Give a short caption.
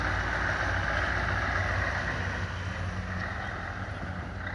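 Heavy six-wheel military trucks' engines labouring off-road through mud.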